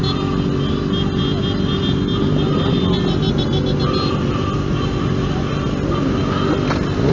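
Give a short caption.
Motorcycle engines running at low speed in a slow-moving group.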